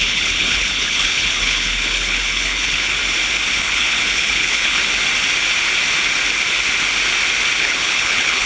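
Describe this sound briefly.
Steady rush of wind and road noise over a camera mounted on the outside of a moving car, with a low rumble underneath and no clear engine note.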